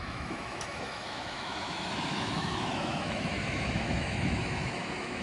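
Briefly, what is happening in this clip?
Steady wind rush and low rumble on the microphone of a moving e-bike, over the sound of city traffic at an intersection.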